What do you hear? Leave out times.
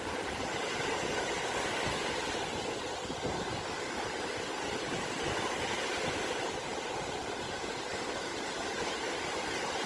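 Small waves on Lake Michigan breaking and washing up a sandy beach.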